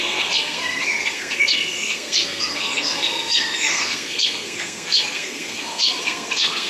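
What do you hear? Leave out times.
Wild birds calling: house sparrows chirping over and over, with woodland birdsong behind them.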